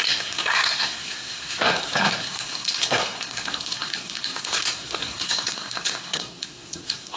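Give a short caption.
Kitchen cooking clatter: a frying pan and utensils clinking and knocking on a gas stove while an egg is cooked, with many short sharp clicks.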